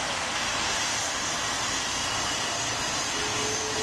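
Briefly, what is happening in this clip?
Airbus A330 airliner's twin jet engines running at taxi power as it rolls past, a loud steady whine and rush.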